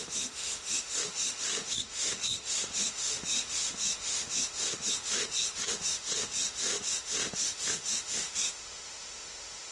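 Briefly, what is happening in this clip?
Bow drill in use: an arborvitae spindle drilling into an arborvitae hearth board.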